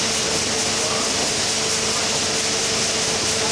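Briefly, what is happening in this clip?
SS Shieldhall's triple-expansion reciprocating steam engine running steadily in the engine room: a continuous mechanical hiss and clatter with a steady hum and an even, fast beat.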